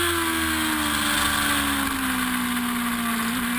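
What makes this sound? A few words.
motorcycle engine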